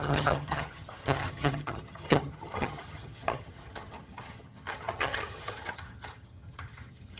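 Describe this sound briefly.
Rustling and rubbing as a self-adhesive vinyl sheet is handled, pressed and smoothed onto a countertop by hand, with scattered light knocks.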